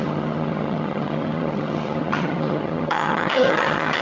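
Table tennis balls being fed and played in a multi-ball drill: after about three seconds of steady room hum with a couple of faint ball taps, a quick run of sharp clicks starts, several a second, as balls bounce on the table and are struck with bats.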